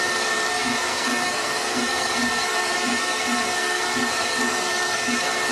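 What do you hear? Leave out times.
1994 Bridgeport EZ Path CNC lathe running its demo program.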